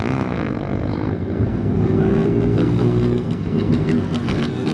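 Several motorcycle engines running and revving at once as bikes ride past, their pitches overlapping and rising and falling.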